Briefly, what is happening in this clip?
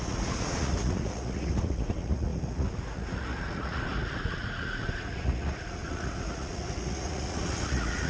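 Onboard sound of a Sodi RT8 kart at racing speed: its engine running under a steady rush of wind buffeting the microphone.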